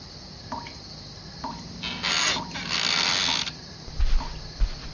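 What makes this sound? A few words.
dripping tap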